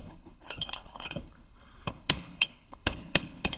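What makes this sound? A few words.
hammer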